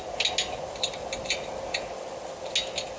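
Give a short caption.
Irregular sharp metallic clicks and clinks, about a dozen, from a hand wrench working the bolts on an FM broadcast antenna's fittings. A faint steady hum runs underneath.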